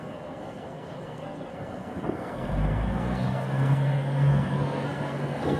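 V/Line VLocity diesel multiple unit's engines powering up as the train pulls away from the platform. About two and a half seconds in, a deep drone swells and settles into a steady engine hum.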